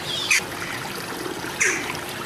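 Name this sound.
bird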